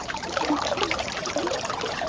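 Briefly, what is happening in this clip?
Brook babbling steadily: a dense, even stream of small trickling splashes that stays the same throughout.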